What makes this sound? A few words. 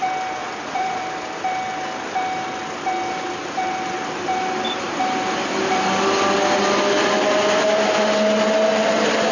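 level crossing bell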